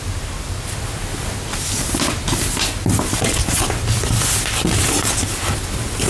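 Tarot cards being gathered up off a wooden table by hand: after a couple of quiet seconds, paper cards sliding and rustling, with a few sharp taps as they are swept together and stacked.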